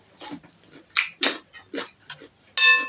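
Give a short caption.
Chewing noodles, with a fork and chopsticks clicking and scraping against a bowl.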